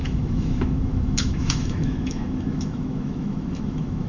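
Eating and drinking sounds from a person taking a sip and handling food: scattered small mouth and handling clicks, two sharper ones a little over a second in, over a steady low hum.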